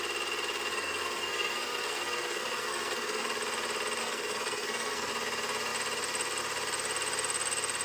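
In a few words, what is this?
milling machine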